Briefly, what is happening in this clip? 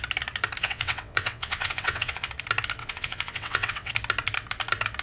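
Fast typing on a Novelkeys NK87 aluminum-case mechanical keyboard with Glorious Panda tactile switches and GMK keycaps: a dense, continuous run of key clicks. A few short bursts of keystrokes come first.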